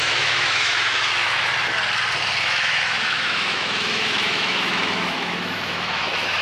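Loud, steady engine noise from an aircraft in flight: a broad rushing sound with a low drone beneath it.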